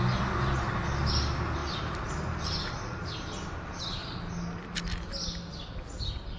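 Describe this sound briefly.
Small birds chirping over and over above a low street rumble.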